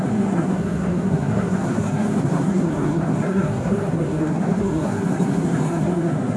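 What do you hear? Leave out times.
A fishing boat's engine running steadily: an even drone with a strong low hum and no change in speed.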